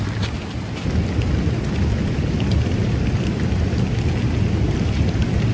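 Steady rain falling on wet ground, with a low rumble underneath and a few sharper drop ticks.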